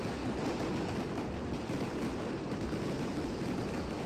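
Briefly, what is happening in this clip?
Fireworks display: a dense, continuous barrage of bangs and crackling, with a few high whistles falling in pitch now and then.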